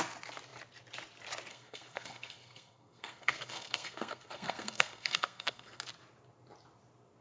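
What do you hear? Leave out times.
Kitten chewing and pawing at the torn edge of a cardboard box from inside, giving irregular bouts of crinkling and tearing cardboard with a few sharp knocks.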